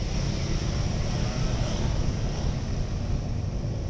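Wind rushing over the microphone and road noise while riding a Yamaha NMAX scooter, its engine running under the steady rumble.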